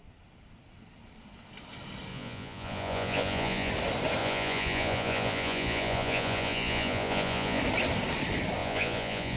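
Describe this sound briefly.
A three-unit set of Newag Impuls 31WE electric multiple units passes at speed without stopping.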